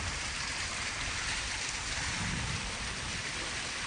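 Steady rushing hiss of water running down the water slides.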